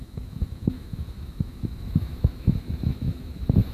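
Irregular low thumps and bumps of handling noise, a few a second with a cluster near the end, over a faint steady high-pitched whine.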